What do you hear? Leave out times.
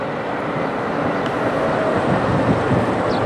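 Diesel locomotive with an EMD engine running as it approaches, a steady rumble that grows slightly louder.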